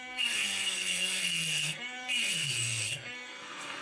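Mini rotary tool (mini Dremel) with a small cutting disc grinding into the metal shield on a phone's logic board: a motor whine with a harsh grinding hiss in two passes, the pitch sagging as the disc bites, most of all in the second pass. It winds down about three seconds in.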